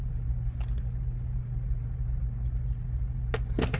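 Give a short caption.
Paper die-cut pieces being handled and pressed onto a card by hand: light rustles and faint clicks.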